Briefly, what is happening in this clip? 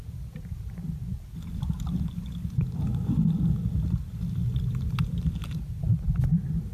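Muffled underwater sound picked up by a camera in a waterproof housing: a steady low rumble of water moving against the case, with scattered sharp clicks and crackles.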